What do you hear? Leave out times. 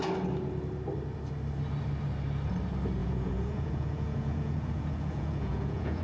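Case 300 hydraulic excavator running at working revs, its diesel engine droning steadily under a steady hydraulic whine while the boom and bucket move. Short clunks break in a few times.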